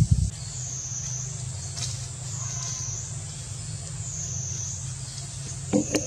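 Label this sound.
insects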